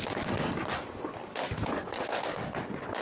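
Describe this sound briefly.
Fireworks going off.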